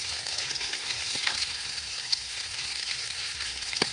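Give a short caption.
Stuffed snake gourd pieces sizzling steadily in hot mustard oil in a shallow pan, with a few sharp clicks of a steel spatula touching the pan as the pieces are turned.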